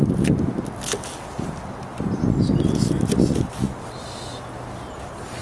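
Wind buffeting the microphone in gusts, a low rumble that dies down about three seconds in, with a few light clicks and scrapes of a knife cutting a vegetable.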